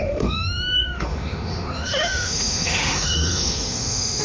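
A cat meowing two or three times, with a sharp click about half a second in. From about two seconds in, a steady high hissing noise runs under the calls.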